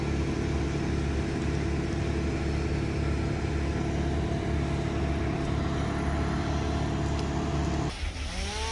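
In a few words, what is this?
truck engine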